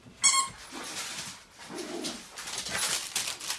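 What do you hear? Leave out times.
Puppies playing with their toys: scuffling and rustling.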